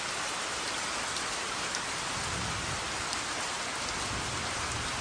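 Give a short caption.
Steady rain falling.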